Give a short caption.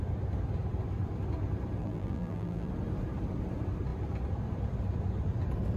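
Semi truck's engine and road noise heard from inside the cab while driving, a steady low rumble.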